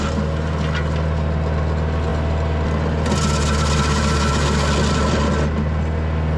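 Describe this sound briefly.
Diesel engine of a Kioti DK40SE tractor running steadily, driving a Woodland Mills WG24 PTO stump grinder.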